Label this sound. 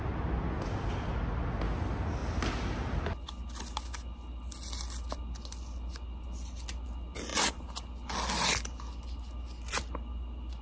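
wrapper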